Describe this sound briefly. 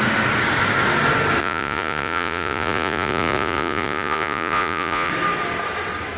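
Traffic passing on a highway: a coach's steady running whine slowly falling in pitch as it moves away, over road noise.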